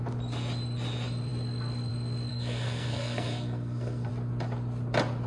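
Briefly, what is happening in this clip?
Cordless drill driving a screw into the plastic back cover of a flatscreen TV.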